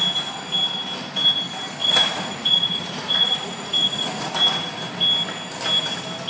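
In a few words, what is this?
warning beeper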